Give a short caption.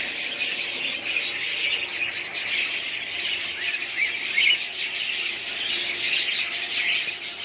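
A colony of cockatiels chirping and chattering continuously, many calls overlapping into a steady din.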